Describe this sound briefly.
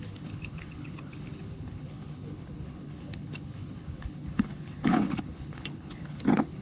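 Small plastic slime tubs being handled.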